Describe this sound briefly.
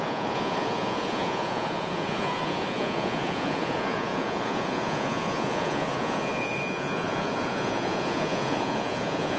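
Radio-controlled Liebherr 742 model bulldozer's drive and tracks grinding steadily as it pushes a blade-load of sand, over the constant din of a busy exhibition hall.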